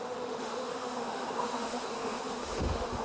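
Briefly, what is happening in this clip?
Honeybees buzzing steadily: the hum of a mass of worker bees on a brood frame lifted out of an open hive.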